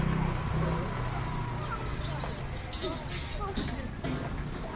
華美黃昏市場, Taichung City - Evening market
walking in the Evening market, Traffic sound